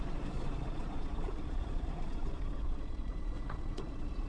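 Outdoor noise on an open fishing boat: an uneven low rumble of wind on the microphone over water sloshing against the hull. Two sharp clicks come near the end.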